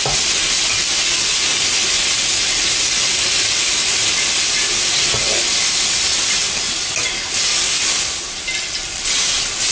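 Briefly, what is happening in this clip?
Tomato and egg stir-fry sizzling in a frying pan, with a spatula stirring through it and knocking or scraping against the pan now and then.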